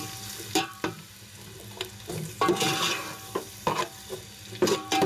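Chopped onions sizzling in hot ghee in a metal degchi, freshly added and starting to fry, while a spoon stirs them, scraping against the pot several times.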